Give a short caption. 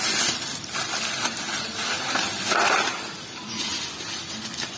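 Plastic bubble wrap crinkling and rustling as die-cast toy cars are taken out of it.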